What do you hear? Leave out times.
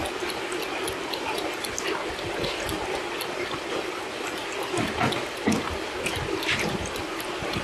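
A cat lapping water: faint, quick wet tongue flicks.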